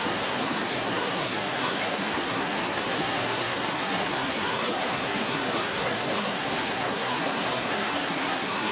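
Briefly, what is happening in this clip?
Steady rush of foaming whitewater churning through a concrete slalom channel.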